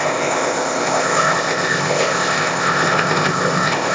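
Small cooling fans inside a Check Point UTM-1 570 appliance running with a steady, unchanging hum. The fans are faulty and noisy, and the owner thinks they may need oil or cleaning out.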